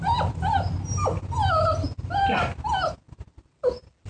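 Belgian Malinois puppy giving a quick string of about eight short, high yelps, several sliding down in pitch, stopping about three seconds in.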